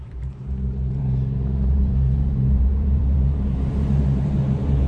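Road traffic on the bridge overhead: a vehicle engine's steady low rumble, which swells about a second in and holds.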